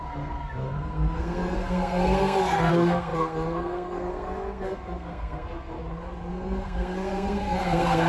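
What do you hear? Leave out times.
A car doing a burnout or drift.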